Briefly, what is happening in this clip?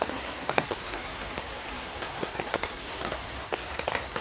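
Steady rain drumming on a tarp overhead.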